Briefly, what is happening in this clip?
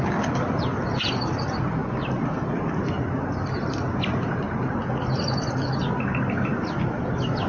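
Quail and other small ground-feeding birds.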